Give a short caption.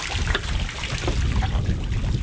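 Rushing, splashing water from the hose-fed flushing attachment.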